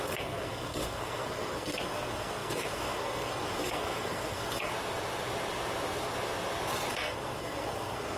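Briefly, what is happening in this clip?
Kitchen knife cutting onion on a wooden cutting board: about eight sharp knocks at uneven intervals.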